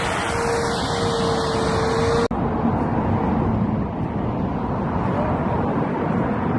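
Electric hedge trimmer running with a steady hum and buzz, cutting off suddenly about two seconds in. After it a softer steady rushing noise continues.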